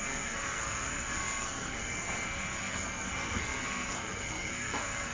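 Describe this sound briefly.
Electric hair clippers buzzing steadily while trimming stubble on the neck and jaw.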